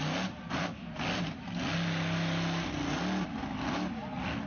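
Monster truck engine revving, its pitch rising and falling several times, with a few loud rushes of noise in the first second and a half.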